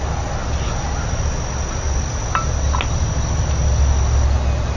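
An insect's steady high-pitched trill over a low rumble of outdoor background, stopping near the end. Two light clicks about two and a half and three seconds in.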